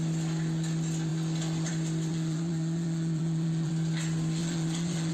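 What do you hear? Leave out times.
A 15 HP turmeric grinding machine running with a loud, steady hum while dried turmeric fingers are fed by hand into its hopper, with scattered crackling from the hard roots being ground into powder.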